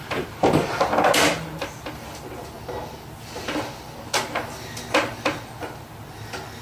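Scattered knocks and clicks of small household objects being picked up, moved and set down on a bedside table during tidying. The loudest and longest comes about a second in, and a few sharper clicks follow later.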